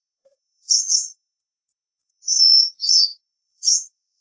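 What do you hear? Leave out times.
Kingfisher calls.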